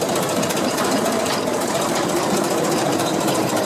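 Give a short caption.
A 1918 Holt 75 crawler tractor's large four-cylinder petrol engine running steadily, with a rapid, even mechanical clatter.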